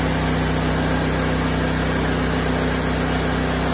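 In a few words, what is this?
sawmill engine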